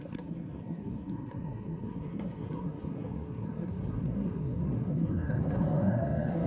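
Jet airliner's engines heard from inside the cabin: a steady low roar with a few small rattles. Over the last couple of seconds the engines spool up, a whine rising in pitch and growing louder.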